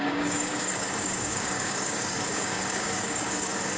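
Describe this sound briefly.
Metal lathe running, turning brass bar stock in a four-jaw chuck, with the cutting tool taking slices off to bring a model steam-engine piston down to diameter.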